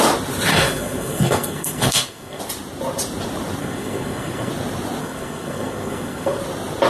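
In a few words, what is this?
object handling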